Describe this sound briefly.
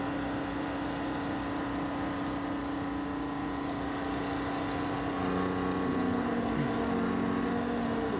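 Diesel engines of a Jordan ballast spreader, powered by a Detroit Diesel, and the SD30C-ECO locomotive pushing it, running steadily as the train works slowly past.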